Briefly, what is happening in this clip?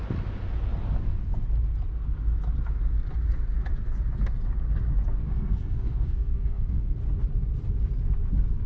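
Car driving along a dirt and gravel road, heard from inside the cabin: a steady low rumble of engine and tyres.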